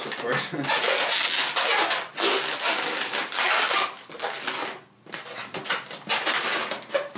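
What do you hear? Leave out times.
Inflated latex modelling balloons being twisted, squeezed and pushed through each other by hand, squeaking and rubbing in quick, irregular strokes.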